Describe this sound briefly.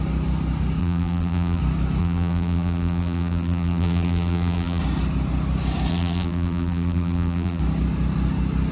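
An engine running steadily, a constant low drone.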